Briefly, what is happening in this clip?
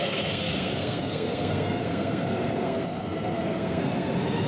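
Go-karts lapping the track.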